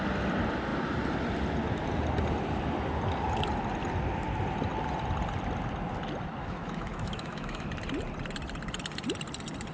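Water gurgling and sloshing along the hull of a bass boat moving slowly through calm water. Fine light ticking joins in over the last few seconds.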